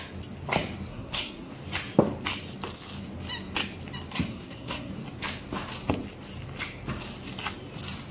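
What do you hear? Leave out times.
Bread dough being handled and worked by hand.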